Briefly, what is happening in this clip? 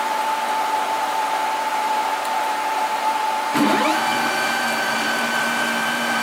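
Stepper motors of a home-built CNC router, 275 oz-in motors on a Chinese 4-axis driver board, homing the machine. A steady whine from the energised motors.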